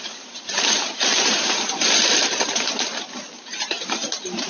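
Bundle of leaves rustling and crackling in bursts, with several sharp clicks.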